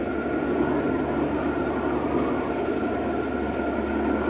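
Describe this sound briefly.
Steady car road noise and engine hum heard from inside a moving car. Oncoming cars whoosh past several times.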